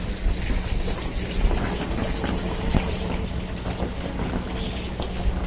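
Clear mountain stream water running and splashing steadily, with many small droplet patters.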